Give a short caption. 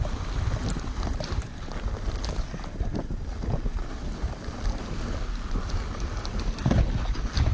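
Toboggan runners sliding fast over packed snow, a continuous rushing rumble with occasional short knocks from bumps in the track, mixed with wind buffeting the microphone.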